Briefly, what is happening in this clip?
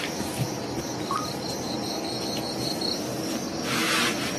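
A cricket chirping faintly in a steady pulsing trill.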